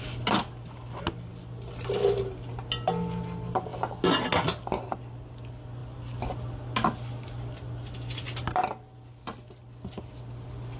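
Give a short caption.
A chef's knife chopping a red bell pepper on a plastic cutting board.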